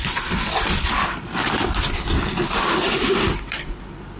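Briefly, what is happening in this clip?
Hands handling hard plastic surprise-egg capsules and small toy figures: scattered clicks and taps of plastic. Several longer bursts of plastic wrapper crinkling come in between.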